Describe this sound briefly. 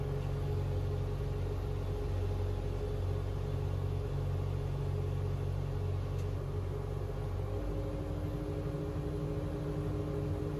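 Towbarless aircraft tractor's engine running under load, pushing a Boeing 737-8 held by its nose gear, heard from inside the tractor's cab.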